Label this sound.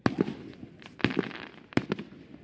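fireworks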